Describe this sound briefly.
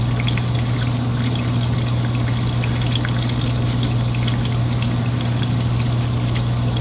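Aquarium water trickling steadily over a constant low hum, as from a running tank filter and its pump.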